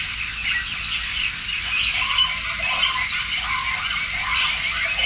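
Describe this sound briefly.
Outdoor dusk chorus: a steady high insect trill with many short, irregular chirps over it, and the trickle of water from the elephant-head wall fountain's spouts.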